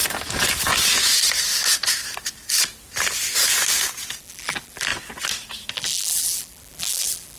Sound effects > Objects / House appliances
Folding paper
Folding layers of paper
flatten, fold, paper